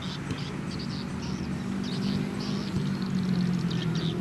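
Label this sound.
engine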